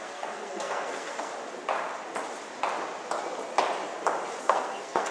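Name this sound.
footsteps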